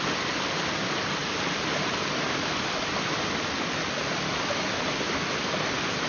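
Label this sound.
waterfall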